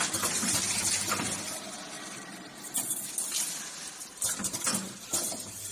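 Automatic O-ring assembly machine running: a steady low electrical hum that stops about one and a half seconds in and starts again about four and a half seconds in, with a few short clicks in between.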